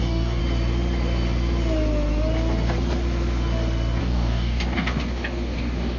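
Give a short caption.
Heavy diesel machinery, the engine of a JCB 3DX backhoe loader.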